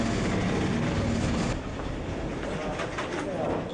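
Water bottling line running: a loud, steady mechanical noise with a low hum and rattling, which drops in level a little under two seconds in and goes on more quietly with scattered clicks.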